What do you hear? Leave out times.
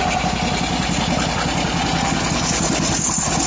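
John Deere 60 tractor's two-cylinder engine running steadily as it pulls a grain binder working through standing grain. The binder's mechanism clatters along with it.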